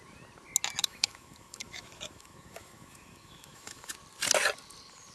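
A metal spoon scraping and clinking against a glass mustard jar and a steel frying pan as mustard is scooped out: a few sharp light clicks, then one louder, short scraping noise about four seconds in.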